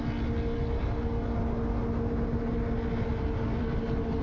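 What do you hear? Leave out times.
Benelli TNT600i's inline-four engine running at steady cruising revs under a rushing wind noise.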